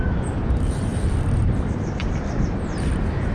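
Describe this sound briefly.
Wind rumbling on the microphone at the shore.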